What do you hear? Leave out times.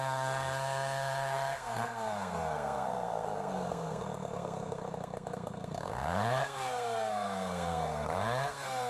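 Stihl 070 two-stroke chainsaw running at high revs under load, ripping a log lengthwise into planks.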